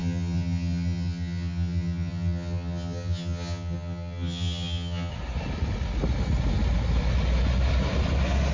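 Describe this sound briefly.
Heavy diesel vehicles passing close by.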